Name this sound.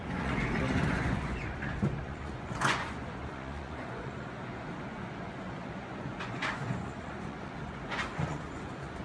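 tram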